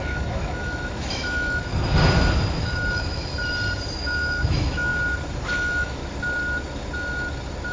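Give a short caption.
Diesel engine of an MLW S-13u end-cab switcher locomotive running with a low rumble as it moves boxcars.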